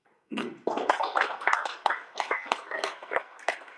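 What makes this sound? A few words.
applause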